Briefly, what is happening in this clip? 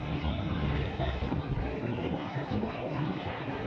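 Motor yachts running at speed: a steady rush of wind and churning wake water.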